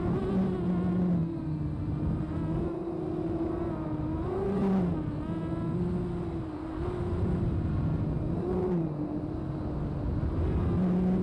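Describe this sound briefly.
250-size FPV quadcopter's motors and propellers whining, heard from the drone's onboard camera.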